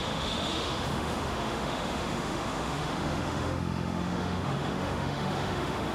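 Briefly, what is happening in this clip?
Continuous loud rumbling noise with faint high squeaks now and then.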